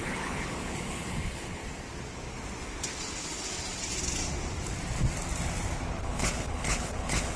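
Wind buffeting the microphone, then a BMX bike landing a drop from a concrete ledge onto paving: a low thud about five seconds in, followed by three sharp clacks over the next two seconds. The landing is on an underinflated front tyre.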